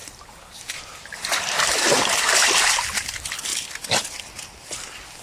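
American bully dog splashing through shallow floodwater, loudest from about one to two and a half seconds in. A brief sharp sound comes about three and a half seconds in.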